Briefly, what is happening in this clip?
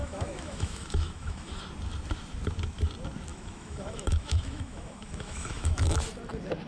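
Irregular low thumps and sharp knocks from someone walking and moving about with a body-worn camera on a dirt path, with faint voices in the background.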